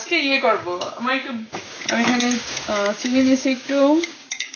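A metal spoon stirring and scraping instant coffee and sugar with a splash of water in a ceramic mug, beating them into a paste. It clicks against the mug a few times near the end. A person's voice is heard over it.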